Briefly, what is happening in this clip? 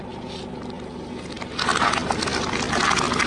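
A car tyre rolling slowly over plastic objects, among them a plastic toy foam-dart blaster, crushing them: repeated sharp cracks and crackles of breaking plastic over the low steady hum of the car's engine, in several separate crushes.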